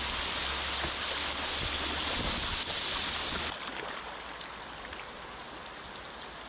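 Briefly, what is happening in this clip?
Whitewater river rapids rushing.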